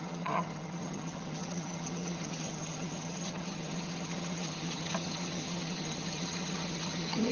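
Thin strips of beef sizzling in a nonstick frying pan on a portable induction cooktop, with a steady low hum underneath. There is a sharp click about half a second in and a few lighter ticks later as metal tongs move the meat.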